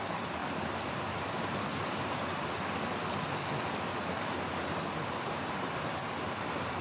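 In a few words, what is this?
stream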